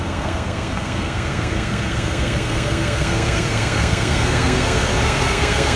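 Toyota Tundra pickup's V8 engine idling steadily, heard from close behind and beneath the truck near its exhaust.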